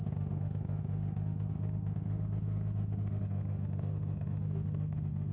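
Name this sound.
car exhaust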